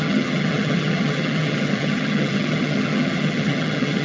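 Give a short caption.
Steady low hum of a car driving, engine and road noise as heard inside the cabin.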